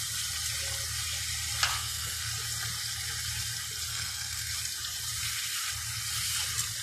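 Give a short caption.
Chicken pieces sizzling in a steel pot while being stirred with a wooden spoon, a steady hiss with a low hum underneath.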